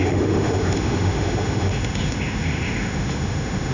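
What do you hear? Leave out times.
Wood fire burning in a fire pit: the steady rush of flames with a few sharp crackles of burning logs.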